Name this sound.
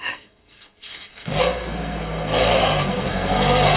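ambulance engine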